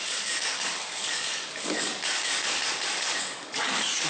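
A climber's hands and rubber shoes scuffing and knocking on plastic bouldering holds, with a small knock about two seconds in.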